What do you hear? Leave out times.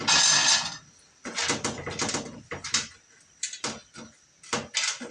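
Dried corn kernels rattling against metal as they are scooped by hand from a metal tray and dropped into a frying pan.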